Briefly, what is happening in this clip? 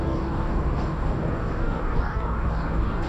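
Haulotte HS 15 E scissor lift running as its platform is raised.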